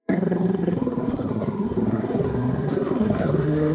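An engine running steadily, cutting in abruptly, its pitch stepping up slightly partway through, with voices mixed in.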